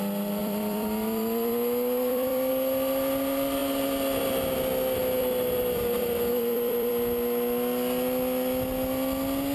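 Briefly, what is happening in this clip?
Inline-four sport bike engine running at high revs under riding, its pitch swelling and falling slowly through the bends.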